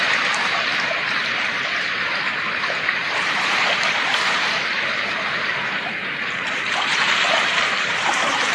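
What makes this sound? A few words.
water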